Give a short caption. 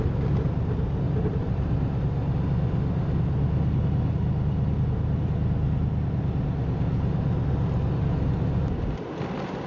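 Car engine and tyre rumble heard from inside the cabin while driving on a snow-packed ice road over a frozen lake.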